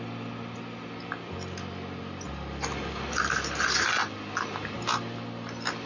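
A wet bicycle chain clicking and rattling in a plastic tub as it is picked up and handled, in several short bursts starting about halfway through.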